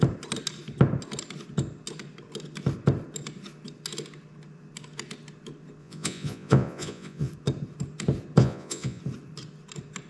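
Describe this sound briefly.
Irregular clicks and taps of small metal parts being handled and fitted on an MSD distributor.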